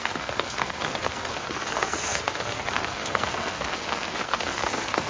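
Steady rain falling on a tent, a dense patter of drops.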